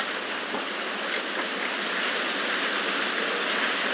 Oak leaves fall in the field moved by wind in winter
Zacatecas, México, 12 February 2022, ~12:00